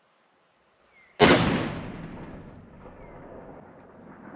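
A single shot from a Savage .338 Lapua Magnum rifle fitted with a tuner muzzle brake, about one and a half seconds in. A sharp report is followed by a long echo that fades over the next few seconds.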